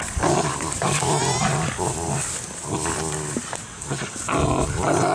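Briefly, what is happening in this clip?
Dutch Shepherd x Belgian Malinois puppies growling and yapping in play as they bite and tug at trouser legs.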